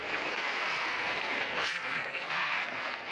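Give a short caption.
Rough scraping and rustling as a camera and clothing rub and slide over ice, with scattered knocks.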